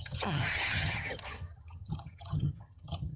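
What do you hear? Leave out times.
Seawater sloshing against the side of a small boat in irregular bursts, with low thumps.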